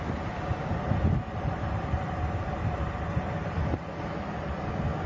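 Turbofan engines of a regional jet with two rear-mounted engines on final approach, passing low overhead with a steady, rumbling jet noise and a faint whine.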